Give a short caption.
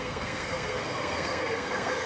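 Intermodal container freight train's wagons rolling past close by: a loud, steady rush of steel wheels on rail with a sustained whine riding over it.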